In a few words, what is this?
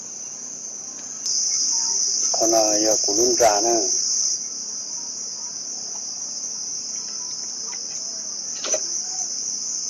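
insects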